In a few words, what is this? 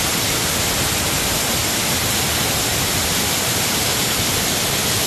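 waterfall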